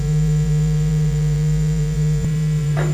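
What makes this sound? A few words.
mains hum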